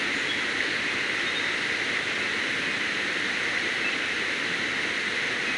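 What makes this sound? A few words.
bird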